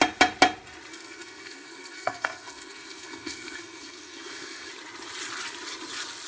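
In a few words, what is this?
frying food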